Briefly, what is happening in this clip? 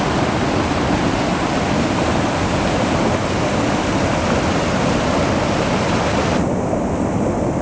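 Mountain river rushing and splashing over boulders: a steady water roar.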